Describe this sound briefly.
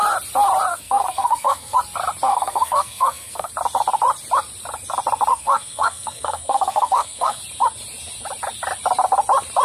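White-breasted waterhen calling: a long run of rapidly repeated croaking 'ruak-ruak' notes, with short breaks.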